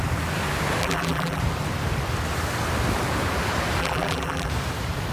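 Calm sea surf: small waves breaking and washing up a sandy beach, a steady hiss of water that swells twice and eases.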